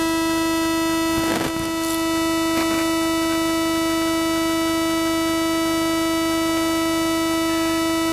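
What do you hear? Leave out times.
A loud, steady buzzing tone at one fixed pitch with many overtones, unchanging throughout. It is an audio glitch from a corrupted and repaired camera recording, not a sound from the scene. A few faint knocks sit beneath it.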